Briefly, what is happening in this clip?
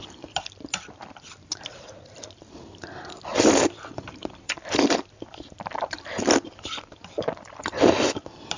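Close-miked eating of saucy instant noodles: wet chewing and mouth sounds.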